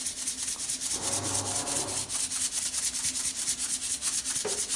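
Plastic shaker of Maggi All Purpose Seasoning being shaken hard over raw chicken, its granules rattling out in a quick, even rhythm of scratchy strokes.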